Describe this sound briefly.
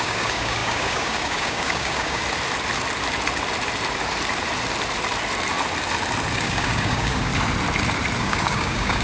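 Fountain jet splashing steadily into an ornamental pool.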